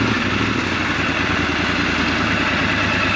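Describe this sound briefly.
Triumph Scrambler 1200 XC's 1200 cc parallel-twin engine running under way in city riding.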